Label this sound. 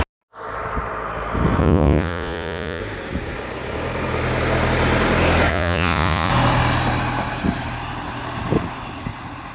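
ice cream van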